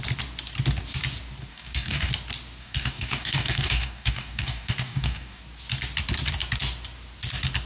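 Computer keyboard typing: quick runs of keystrokes broken by short pauses, with a couple of louder key strikes near the end.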